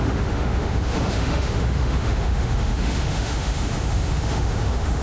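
Heavy seas breaking against a destroyer's bow: a steady loud wash of surf and spray over a deep, continuous rumble.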